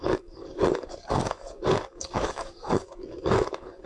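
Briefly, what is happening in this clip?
Ice crunching between the teeth as a coated bar of ice is bitten and chewed.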